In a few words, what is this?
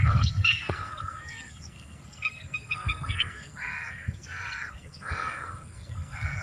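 crow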